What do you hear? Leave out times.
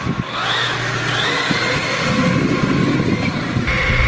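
Electric drive motor of a 1/10-scale RC race car whining as it runs along a hard hallway floor.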